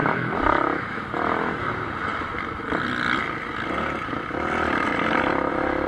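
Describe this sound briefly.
Motocross bike engine heard from on board, revving up and falling back over and over as the rider works the throttle around the dirt track.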